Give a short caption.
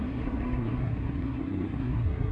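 ATV engine running continuously under way, its low hum shifting in pitch with the throttle.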